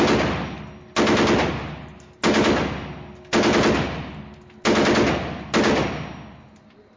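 FN SCAR 17 rifle in 7.62 NATO firing six short full-auto bursts, about a second apart, each ringing out in the echo of an indoor range.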